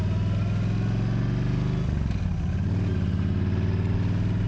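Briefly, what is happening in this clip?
Yamaha V Star 1300's V-twin engine heard from on the bike, pulling under acceleration with its note rising.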